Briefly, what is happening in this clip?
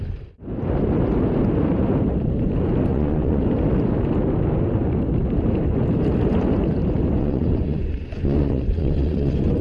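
Wind buffeting the microphone.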